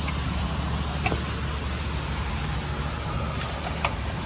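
Steady low outdoor rumble, with a few light clicks of a screwdriver working at a scroll compressor's terminal plug.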